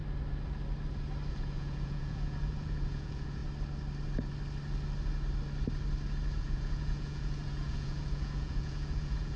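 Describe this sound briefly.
Outrigger boat's (bangka) engine running steadily under way, a constant low drone.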